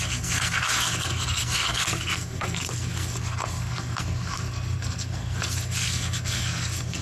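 Paper pages and cards of a handmade junk journal being turned and handled: light rustles and small taps, busiest in the first half and sparser later, over a steady low hum.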